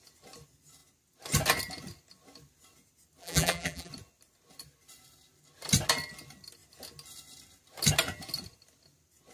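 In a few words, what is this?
engine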